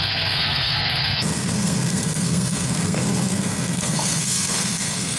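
Onion, tomato and whole spices frying in hot oil in a kadai: a steady sizzle as the pan is stirred with a metal spatula.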